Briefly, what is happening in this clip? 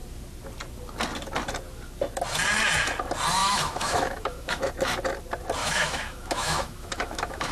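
Small electric motors and gears of a model Mi-Jack crane whirring in short stretches as it moves and lifts trailers onto flatcars, with many clicks and knocks between runs.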